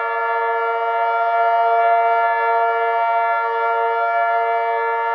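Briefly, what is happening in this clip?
A mix of several outdoor warning sirens sounding together (a Whelen, an XT22 and two Thunderbolts), all held at a steady pitch, so the tones merge into one loud sustained chord that beats and pulses slowly.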